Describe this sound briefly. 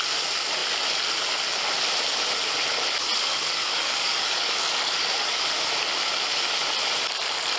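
Pointed gourds (potol) frying in hot refined oil in a large steel karahi.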